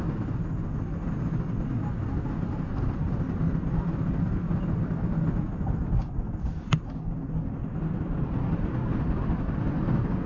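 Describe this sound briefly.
Steady low rumble of a cable car cabin riding along its haul cable.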